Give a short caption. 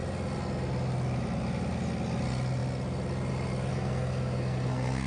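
Fiat 70-66 tractor's diesel engine running steadily while driving a mower, heard from inside the cab.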